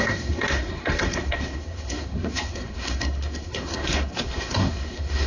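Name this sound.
hand tool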